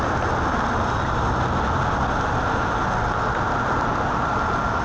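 Steady rumble of city street traffic, car engines and tyres, with two faint clicks near the middle.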